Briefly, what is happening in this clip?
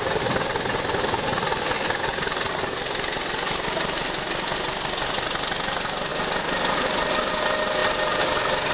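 Heritage diesel locomotive hauling a passenger train past at close range, its engine running under power. A high whine climbs steadily in pitch as the train goes by, and a few regular clicks of wheels over rail joints come in the first part. The sound grows louder as it passes.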